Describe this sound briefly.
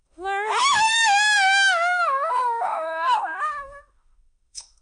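Small dog howling.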